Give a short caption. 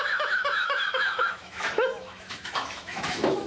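Water splashing and sloshing in a half-full bathtub as a cat falls in and scrambles out.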